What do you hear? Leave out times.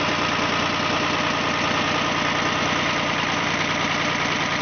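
Yanmar YM1510D compact tractor's diesel engine running steadily, turning a home-made apple scratter through its power take-off. The scratter is a spinning drum with screw heads as cutters, and it is shredding apples.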